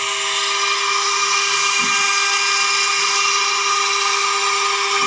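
CNC wood router's 0.8 kW air-cooled spindle running at high speed with a steady whine, its conical ball-nose bit engraving lettering into a wooden board.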